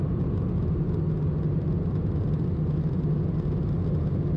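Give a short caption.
Steady cabin noise in an Airbus A320-214 heard from a seat over the wing: the even hum of its CFM56 turbofan engines blended with rushing airflow as the airliner descends toward landing, a deep drone with fainter higher tones on top.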